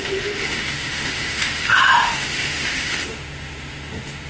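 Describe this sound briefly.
Beer being gulped from a glass.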